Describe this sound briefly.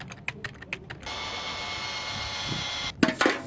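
A few quick computer-keyboard key clicks.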